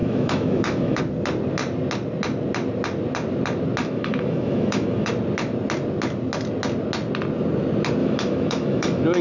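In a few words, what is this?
hammer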